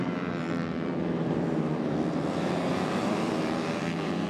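Several Honda Astrea-based underbone race motorcycles, small single-cylinder four-strokes, running at high revs as they race past. The sound is loud and steady, with several engine notes overlapping and drifting in pitch.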